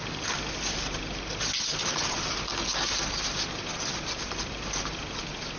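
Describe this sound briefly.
Paper and cardstock being handled and pressed down by hand.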